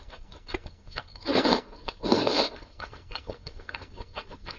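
Close-miked eating of wide noodles: two loud slurps, about a second and a half and two and a half seconds in, over steady wet chewing clicks.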